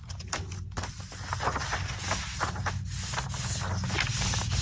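Paper pages of a junk journal rustling and being turned by hand, with scattered soft clicks and taps and one sharper click near the end.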